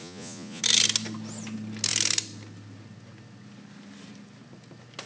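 Ratchet wrench clicking in four short bursts as the engine is slowly turned over by hand.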